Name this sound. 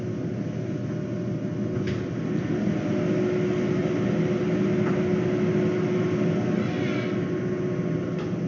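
machine hum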